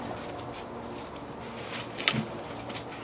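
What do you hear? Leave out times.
Rustling and light crunching of dry fallen leaves under a running puppy's paws, irregular and crackly.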